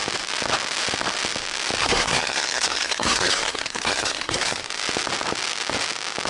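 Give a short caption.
Two 60-shot consumer firework cakes firing together without a break: a dense stream of tube launches and aerial bursts, overlaid with crackling from the crackle-effect stars.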